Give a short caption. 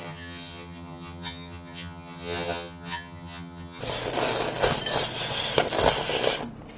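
Metal chopsticks clicking and clinking against a bowl of cold naengmyeon.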